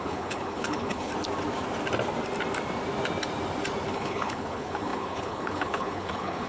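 Hand screwdriver turning neck-plate screws into a guitar neck, with scattered small clicks and ticks of metal screws and hardware over a steady low hum.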